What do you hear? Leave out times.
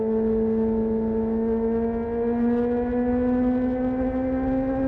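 Honda CBR600RR's inline-four engine breathing through an aftermarket Leo Vince exhaust, heard on board at speed.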